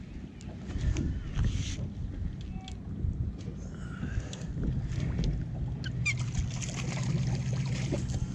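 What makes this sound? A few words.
boat engine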